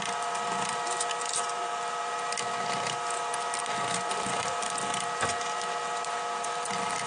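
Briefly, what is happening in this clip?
Small Phillips screwdriver turning out tiny laptop motherboard screws: scattered faint clicks and ticks.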